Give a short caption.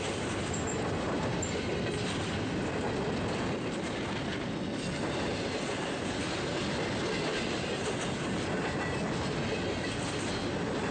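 Empty double-stack well cars of a Norfolk Southern freight train rolling past close by: a steady rumble of steel wheels with clickety-clack over the rail joints.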